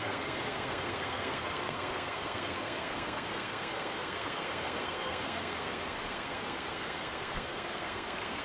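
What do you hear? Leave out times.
Steady rush of a waterfall's falling water, an even hiss with no change, broken only by a few faint knocks.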